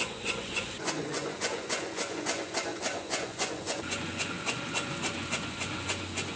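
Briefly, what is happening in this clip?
Straw chaff cutter running and chopping.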